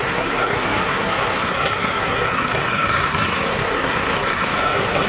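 Diesel engine of an Escorts backhoe loader running steadily while the front loader bucket is hydraulically raised.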